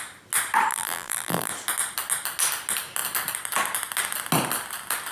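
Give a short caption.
Ping pong balls batted with a paddle and bouncing on a hardwood floor: a busy run of sharp light clicks, with many balls' bounces coming quicker and fainter as they die away.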